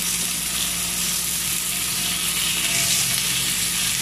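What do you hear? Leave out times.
Marinated meat slices sizzling steadily on the ridged plate of an electric contact grill, with a few sharp clicks as they are turned and stirred.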